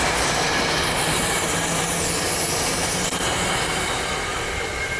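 SEPTA Regional Rail electric train passing on the track beside the platform, a steady rumble and rush of steel wheels on rail. The noise eases off near the end as the last car goes by.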